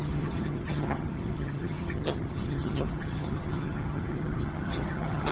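Hands pulling paracord knots tight: faint rustling and a few soft clicks, the sharpest about one and a half seconds in, over a low steady hum.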